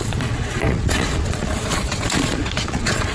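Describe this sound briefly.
Takeaway food packaging handled close up: rustling and crinkling of a paper wrapper as a molded-pulp clamshell food box is pried open, with many small scattered clicks and crackles over a low steady hum.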